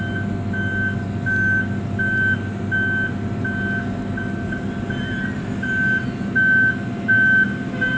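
Asphalt milling machine's diesel engine running steadily while its warning beeper sounds a single high tone about three times every two seconds.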